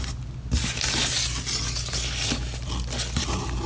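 Cardboard box and paper packing rustling and scraping as items inside the box are handled and a paper card is pulled out, with one sharp click about a second in.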